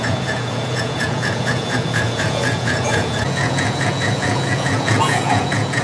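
Metal lathe running with the trunnion shaft turning, a steady motor hum with a regular ticking about four times a second. About three and a half seconds in, the pitch of the hum shifts slightly.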